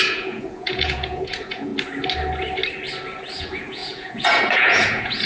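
Cloth rubbed hard on a billiard ball, making a run of short, quick squeaks, with a louder scraping rub near the end.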